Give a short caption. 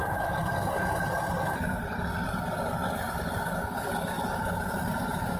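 Gas burner firing a small metal-melting furnace: a loud, steady roar with a deep rumble.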